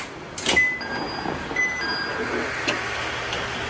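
Train door chime sounding a two-note high-then-lower tone twice as the sliding door opens, after a sharp click. A diesel railcar's engine hums steadily underneath.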